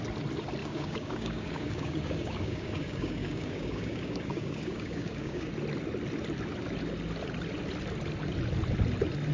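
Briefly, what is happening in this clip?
Water trickling and lapping around a kayak as it is paddled, paddle blades dipping and dripping, with a few low bumps.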